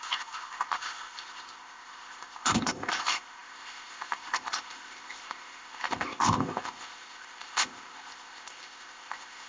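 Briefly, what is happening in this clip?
Scattered metallic clicks and knocks of hands and tools working inside a steel breaker panel.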